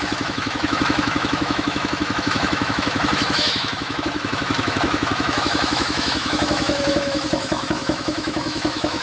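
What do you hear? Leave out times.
Belt-driven circular saw ripping a mahogany log into boards.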